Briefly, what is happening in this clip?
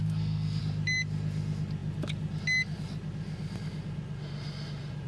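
Nissan 350Z's 3.5-litre V6 idling just after start-up, its note easing slightly as it settles.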